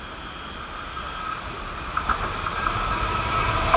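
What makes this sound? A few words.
electric train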